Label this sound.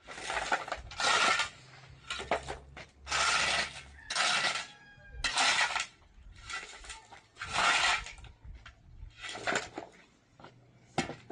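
scraping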